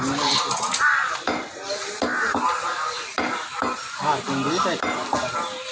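A butcher's cleaver chopping beef on a wooden log chopping block: a quick, irregular series of sharp chops, roughly two a second.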